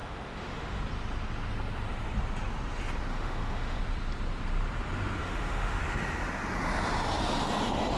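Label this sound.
car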